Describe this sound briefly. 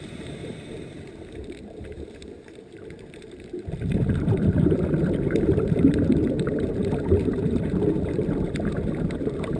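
Muffled rushing and gurgling of water moving around an underwater camera.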